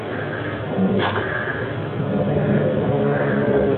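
Domestic cat making a low, drawn-out call, starting about one and a half seconds in.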